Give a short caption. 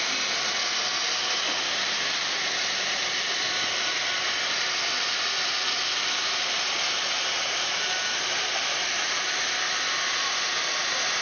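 Automatic hot-air PVC banner welder running, its hot-air blower giving a steady, even hiss as the machine travels along and heat-seals an overlapped banner seam.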